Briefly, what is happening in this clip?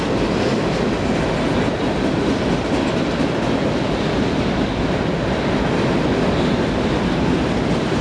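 BNSF freight train passing close by: a steady, loud rumble of steel wheels rolling on the rail, with a clickety-clack as the wheels of the empty intermodal well cars and tank cars cross the rail joints.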